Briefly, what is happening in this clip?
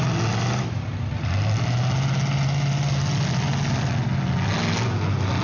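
Demolition derby pickup truck engines revving hard, the pitch climbing and dropping over and over as the trucks accelerate and back off, with a few brief lulls.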